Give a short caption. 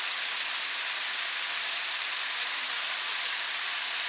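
Small artificial rock waterfall with water falling steadily over stone slabs into a pond, an even, unbroken rushing hiss.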